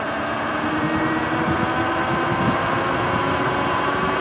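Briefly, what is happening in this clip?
Sur-Ron electric dirt bike's motor and drive whining while riding, several pitches rising and falling together with speed over tyre and wind noise.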